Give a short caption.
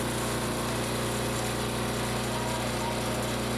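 A multi-purpose chopper/shredder/grinder running steadily under load, its blades grinding material that pours out of the outlet as a dense, even mechanical din.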